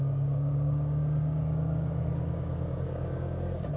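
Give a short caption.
Millington Diamond 2.7 four-cylinder twin-cam engine of an MST Mk2 restomod pulling steadily on the road, heard from inside the cabin.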